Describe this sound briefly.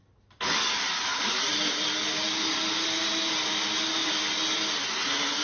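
A few light clicks.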